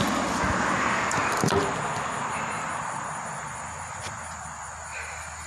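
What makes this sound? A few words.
chip bag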